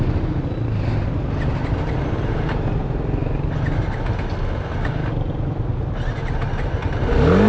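BMW G310GS single-cylinder engine idling steadily, with a brief rise and fall in engine pitch near the end. It is running again after it would not start, which the rider thinks may be a battery problem.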